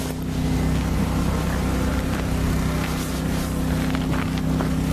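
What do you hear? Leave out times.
A steady low mechanical hum under a constant hiss, with a few faint clicks.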